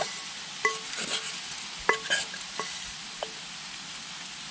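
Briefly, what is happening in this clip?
Wooden stick clinking against a metal cooking pot.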